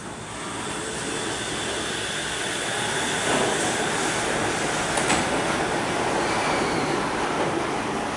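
Shonan Monorail suspended monorail train pulling out of the station, its running noise building steadily as it accelerates, with two sharp clicks about three and five seconds in.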